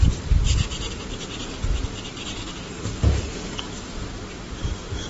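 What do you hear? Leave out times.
Pencil and a pointed white shading tool scratching and rubbing on a paper tile in runs of quick back-and-forth strokes, with soft low knocks from the hand and tile against the table.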